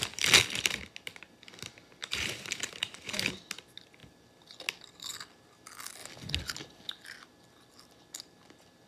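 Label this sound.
chip bag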